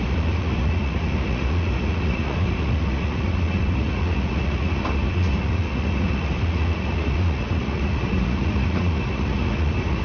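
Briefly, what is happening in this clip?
NS VIRM double-deck electric train running steadily, heard inside the driver's cab: a constant low rumble from the running gear on the rails with a thin steady whine above it.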